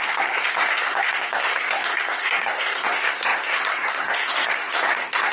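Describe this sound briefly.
A small audience applauding, many separate hand claps in a steady patter.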